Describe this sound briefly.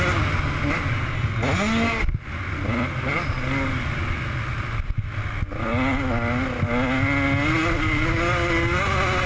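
Motocross bike engine revving hard and easing off again and again as it is ridden around a dirt track, heard close up from on the bike. Its pitch climbs and drops with each burst of throttle, with a few sharp knocks along the way.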